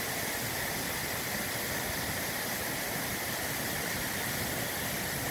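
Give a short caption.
Stream water pouring over a low stone dam and down a rock wall: a steady, even rush of water.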